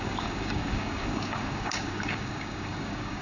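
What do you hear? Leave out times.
A man chewing a mouthful of yong tau foo, close to a clip-on microphone.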